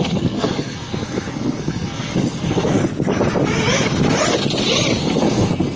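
Small electric RC truck driving through loose sand, its wheels churning and spraying sand as it passes close by about three and a half seconds in. Wind buffets the microphone.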